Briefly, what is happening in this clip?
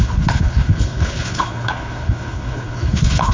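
Plastic pen clicking and knocking against the metal bridge saddles of a Stratocaster-style electric guitar as it is set across them.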